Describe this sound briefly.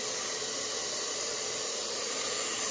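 Handheld pet hair dryer running steadily, a continuous rush of blown air with a faint motor hum.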